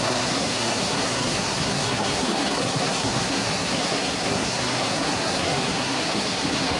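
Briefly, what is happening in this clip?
Water pouring over the steps of a concrete overflow weir, a steady rushing.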